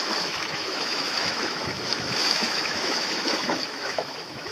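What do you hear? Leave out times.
Water sloshing and splashing against a small boat's hull as it moves over light chop, with wind on the microphone.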